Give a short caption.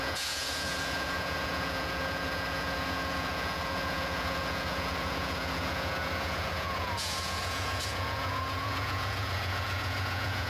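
Amtrak passenger train departing.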